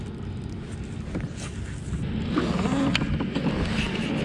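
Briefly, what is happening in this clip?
Steady low wind rumble on the microphone, with a few light clicks and taps as a baitcasting rod and reel are handled.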